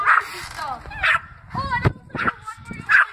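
A dog barking: several short barks spaced about a second apart.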